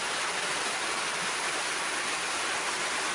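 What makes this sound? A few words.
waterfall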